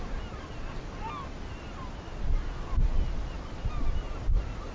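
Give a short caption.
A flock of seabirds calls over and over in many short calls. Wind rumbles on the microphone underneath.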